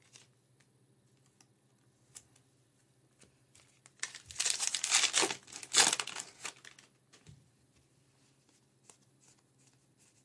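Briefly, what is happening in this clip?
A trading-card pack wrapper being torn open by hand.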